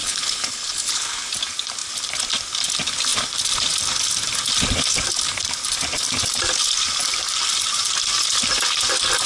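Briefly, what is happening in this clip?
Mountain bike riding fast down a loose dirt and gravel trail: tyres crunching over stones.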